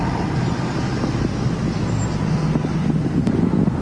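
City street traffic noise: vehicle engines running and traffic passing, a steady low rumble.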